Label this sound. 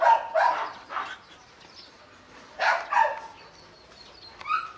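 dog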